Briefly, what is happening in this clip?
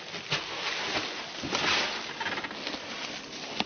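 Black plastic garbage bags rustling and crinkling as they are rummaged through and pulled open, with occasional sharper clicks and knocks from items shifting among them.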